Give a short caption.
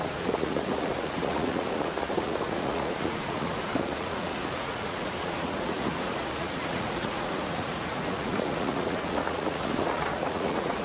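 Steady rushing of a swollen, fast-flowing river in spate.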